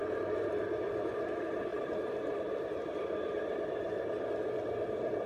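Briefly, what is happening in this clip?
Garden-railway model freight cars rolling past on outdoor track: a steady rolling rumble of metal wheels on the rails, with a faint steady whine above it.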